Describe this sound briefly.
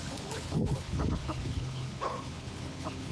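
Backyard hens clucking a few times, in short calls.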